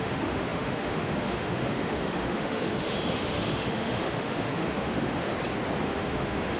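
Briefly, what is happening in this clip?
Shallow river rushing over stones, a steady even noise. Over it, birds sing.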